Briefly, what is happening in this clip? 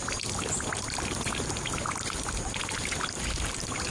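Water pouring steadily from a spout into a full metal basin, trickling and splashing without a break as the basin overflows.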